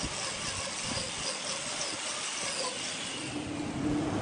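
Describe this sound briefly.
Handheld angle grinder running.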